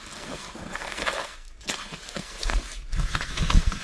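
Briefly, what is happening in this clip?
A steel shovel scraping through and tipping wet concrete, and concrete being worked into cinder blocks.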